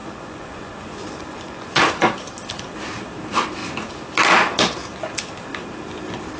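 Paper and card album pages being handled and set down on a tabletop: a few sharp knocks and taps with light paper rustling, the loudest about four seconds in.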